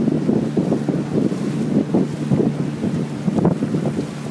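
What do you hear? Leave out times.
Motorboat engine running steadily with a constant low hum while the boat is under way, with water rushing and splashing along the hull and wind buffeting the microphone.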